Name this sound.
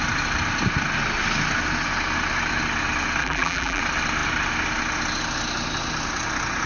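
garbage truck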